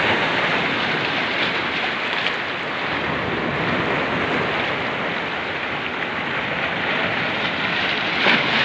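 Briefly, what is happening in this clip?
Sea waves washing and breaking over a rocky shore.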